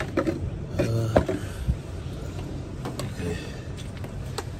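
A few scattered light clicks and knocks of tools and small parts being handled and moved about.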